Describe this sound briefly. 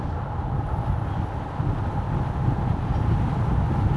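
Steady low rumble of a moving vehicle, with a faint steady whine above it.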